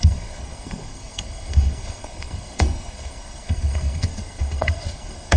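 Irregular typing on a computer keyboard, with two sharper clicks, one about halfway and one near the end.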